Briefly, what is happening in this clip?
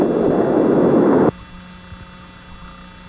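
Blank stretch of camcorder videotape between recordings.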